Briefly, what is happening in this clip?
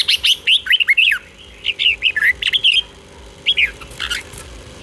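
Red-whiskered bulbul singing in short bursts of quick, falling whistled notes, five phrases with brief pauses between them.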